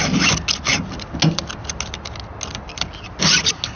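Flat file rasping in repeated, uneven strokes over a depth-gauge tool on a chainsaw chain, filing down raker gauges that sit too high. A louder stroke comes about three and a half seconds in.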